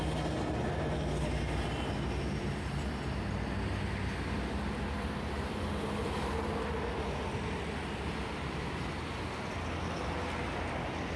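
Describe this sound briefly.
Road traffic noise.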